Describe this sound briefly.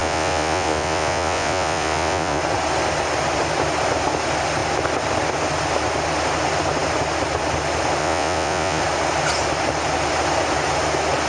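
Steady cabin noise of a Boeing 737-800 in flight.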